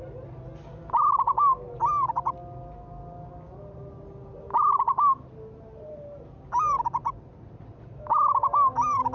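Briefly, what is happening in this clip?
Zebra dove (perkutut) cooing.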